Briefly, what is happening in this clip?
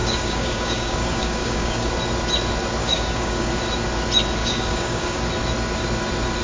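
Short, high bird chirps at irregular intervals over a steady hiss with faint hum.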